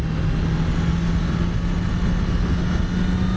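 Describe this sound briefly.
Kawasaki Z900's inline-four engine running at a steady cruise, with wind rushing over the microphone.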